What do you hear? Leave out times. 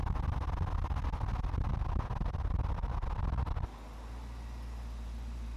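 A customized 1950 Chevrolet pickup driving at speed on a highway, its engine and road noise loud and steady.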